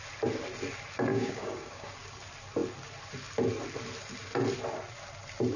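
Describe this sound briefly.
Chicken drumsticks being stir-fried (kosha) in a thick onion-tomato masala: a steady sizzle with irregular knocks and scrapes as the pieces are stirred and turned in the pan.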